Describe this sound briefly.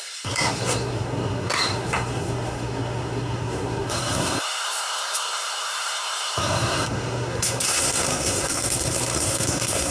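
Makita abrasive cut-off saw running and cutting steel square tubing in several loud cuts, its motor spinning down after a cut. Later comes a quieter stretch with short crackling tack welds.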